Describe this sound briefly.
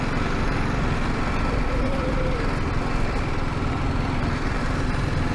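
BMW G 310 GS single-cylinder motorcycle engine running steadily under way, a rapid even beat.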